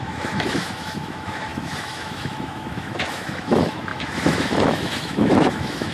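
Wind buffeting the microphone over the steady drone of a small sailboat's outboard motor pushing it along, with water rushing past the stern. From about three and a half seconds in, the wind comes in stronger, irregular gusts.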